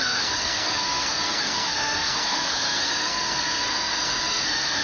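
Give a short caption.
FPV quadcopter's brushless motors and propellers whining in flight, the pitch rising and falling constantly with the throttle.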